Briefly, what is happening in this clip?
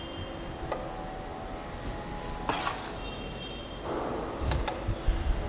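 Steel trowel scraping and knocking against a Vicat mould as cement paste is put into it: scattered short knocks and scrapes.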